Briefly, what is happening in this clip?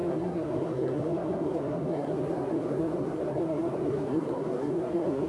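Steady cabin drone of an Airbus A330-300 in cruise, the even rush of engines and airflow with a low steady hum.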